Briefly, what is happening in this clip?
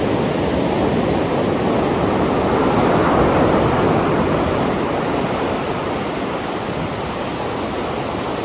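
Surf breaking and washing up a sandy beach.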